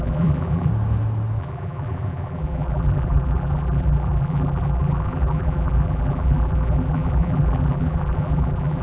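Dodge Ram pickup's Hemi V8 engine running at road speed, a steady low drone heard from inside the cab, its pitch shifting about half a second in and again about two and a half seconds in. It is running on a fresh tune-up, with all 16 spark plugs newly replaced.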